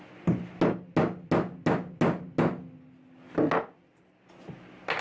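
A hammer strikes wood and metal in a quick run of seven blows, about three a second, then once more a second later, as a hammer head is driven and wedged onto a new walnut handle.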